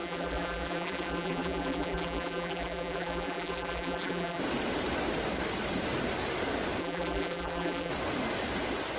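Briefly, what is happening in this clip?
Steady rushing and splashing of water at a turning wooden water-lifting wheel, its buckets spilling water as they come over the top.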